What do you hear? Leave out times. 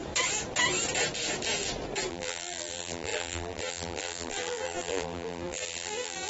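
A grey parrot and a person kissing mouth to beak: a rapid string of wet smacks and clicks mixed with short, warbling squeaks.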